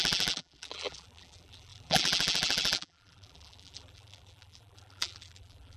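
Airsoft rifle fired on full auto in two rapid bursts: a short one of about half a second right at the start, and a longer one of nearly a second about two seconds in. A single sharp click follows a couple of seconds later.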